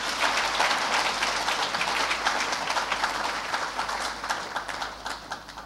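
Audience applauding, the clapping gradually thinning out and dying away near the end.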